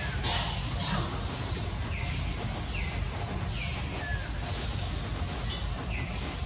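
A steady, high-pitched insect drone, with a short falling chirp repeating about once a second over it and a low rumble underneath.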